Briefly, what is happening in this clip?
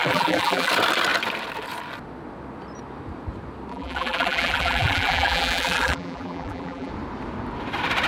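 Electric motor of a 1/10-scale RC car whining as it speeds up, in four separate runs. Three of the runs end in a clatter of hard knocks as the plastic car hits the ramp and lands. The last crash knocks a wheel off.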